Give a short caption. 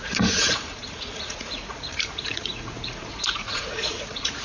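People eating chicken by hand: soft chewing and mouth smacks, with a few sharp clicks.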